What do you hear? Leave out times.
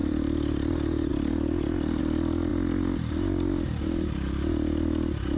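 Enduro dirt bike engine running hard on a rough trail.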